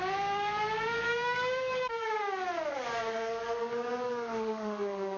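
Police car siren wailing in a long, slowly wavering tone. A second, lower siren wail joins about halfway through, and both begin to fall in pitch near the end.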